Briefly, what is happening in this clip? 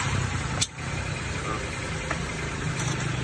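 An engine idling steadily.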